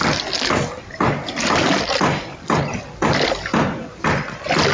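Small harbor waves lapping and slapping against the pier, with irregular splashes and knocks about twice a second.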